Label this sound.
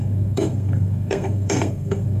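fork and bowl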